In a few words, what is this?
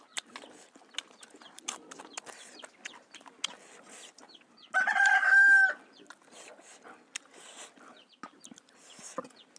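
rooster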